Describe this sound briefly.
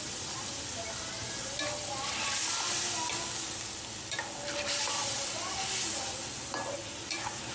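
Chicken pieces frying in oil in an aluminium pot, sizzling as they are stirred with a plastic spatula.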